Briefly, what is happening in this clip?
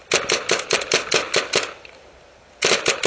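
Tippmann A5 paintball marker firing in strings of sharp shots: a pair.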